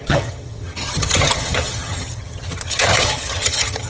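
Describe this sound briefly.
Foil-wrapped chocolate eggs and wrapped lolly packets crinkling and clicking as a toddler picks them up and drops them into a plastic bucket.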